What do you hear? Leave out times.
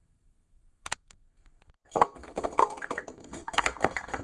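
Hard plastic Speed Stacks cups clattering rapidly as they are stacked up and brought down at speed in a 3-6-3 sequence.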